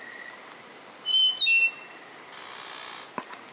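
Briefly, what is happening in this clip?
Spotted nightingale-thrush singing.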